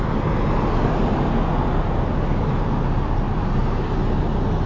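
Road traffic passing on a busy street: a steady wash of car and truck engine and tyre noise.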